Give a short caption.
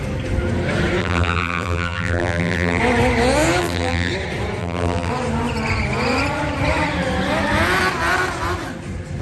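Stunt cars driving hard in a show arena, their engines revving and tyres squealing in wavering, rising and falling tones as they skid and drift.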